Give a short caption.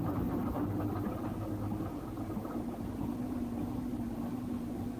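LG TurboWash front-loading washing machine's direct-drive motor turning the drum for a load-distribution step.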